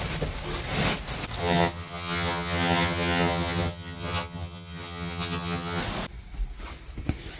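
Large plastic sack rustling and crinkling as it is pressed down and shifted, with a sharp knock near the end.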